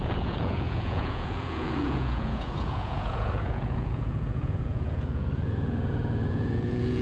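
CFMoto NK400's parallel-twin engine running steadily under way, mixed with heavy wind rush on the microphone; the engine note rises near the end.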